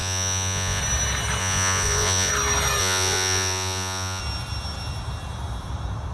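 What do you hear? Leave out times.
Twin-motor radio-controlled model OV-10 Bronco throttling up for takeoff.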